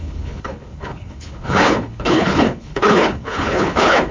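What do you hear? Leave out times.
Hand file rasping back and forth along the freshly cut sheet-metal edge of a window opening in a van wall, deburring the sharp edge: a couple of faint strokes.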